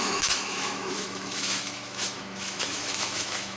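Plastic bubble wrap rustling and crinkling as it is handled and peeled off small circuit boards, with one sharp click just under half a second in.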